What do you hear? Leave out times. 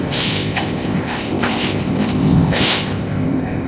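Shopping cart rolling over a hard store floor, a steady rumble with several short rattles, over supermarket background noise.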